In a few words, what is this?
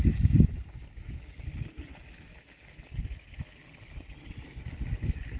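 frying food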